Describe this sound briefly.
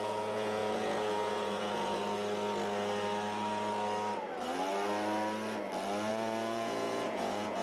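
Echo leaf blower's small two-stroke engine running, its throttle opened and closed several times so the pitch rises and falls. It seems a little lacking in power, which the owner puts down to gunk left in the cylinder after the fuel gelled and the carburetor was cleaned.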